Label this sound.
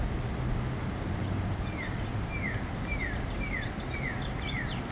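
bird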